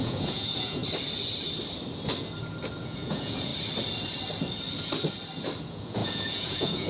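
Passenger train's wheels squealing on the rails as the coaches round a curve, a steady high squeal broken by scattered clacks over rail joints and points, heard from an open coach door.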